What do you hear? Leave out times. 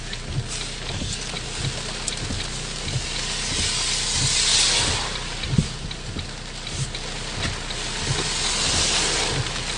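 Cloudburst rain heard from inside a moving car: a steady rushing of rain and tyres on a wet road, with many irregular low thuds of heavy drops hitting the windscreen.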